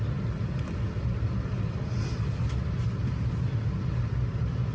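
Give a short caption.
Steady low rumble of an MBTA commuter rail coach running along the track, heard from inside the passenger car, with a few faint ticks.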